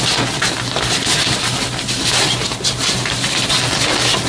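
Rustling of a white softbox diffuser cloth being unfolded and handled, with crinkling of plastic packaging, in irregular strokes.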